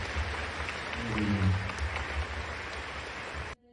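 Audience applause: steady, dense clapping that cuts off suddenly just before the end.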